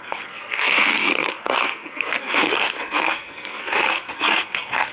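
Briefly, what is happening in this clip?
Crunchy ice bar coated in matcha powder being bitten and chewed.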